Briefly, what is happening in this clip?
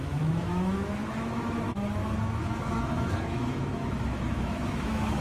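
Engines of several demolition derby cars running and revving in the arena, their pitch rising and falling as drivers gun them, with a steady din of exhaust noise underneath.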